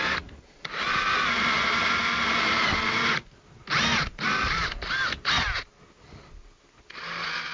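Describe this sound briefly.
DeWalt cordless drill running in repeated trigger bursts as a twist bit bores holes through a plastic trash-can lid into a wood backer. The motor whine starts and stops many times.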